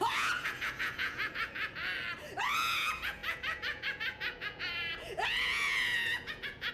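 A woman's high-pitched witch cackle: an evil laugh in three bursts, each opening with a rising squeal and running on into rapid 'ha-ha-ha' pulses.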